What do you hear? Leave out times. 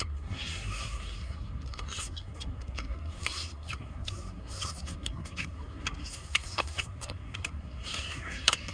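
Close-up eating sounds of people chewing and biting cooked duck meat torn by hand: many small wet clicks, lip smacks and crunches, over a low steady rumble.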